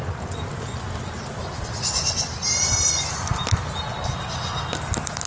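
Guinea pigs squeaking: two short high-pitched calls in quick succession about two to three seconds in, then scattered small ticks over faint background noise.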